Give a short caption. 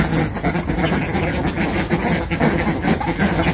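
A flock of American white ibises crowding close and calling: a steady, overlapping chatter of low grunting calls.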